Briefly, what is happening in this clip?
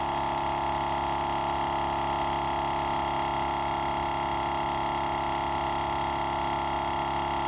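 GSPSCN dual-cylinder 12V portable air compressor running steadily, a quiet, even hum with a high whine, as it pumps air through its hose into a flat truck tire whose pressure is slowly rising.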